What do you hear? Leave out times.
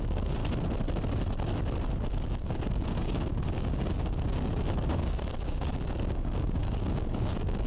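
Hurricane wind buffeting the microphone, a loud, steady, deep rumble that does not let up, with surf and storm surge washing underneath.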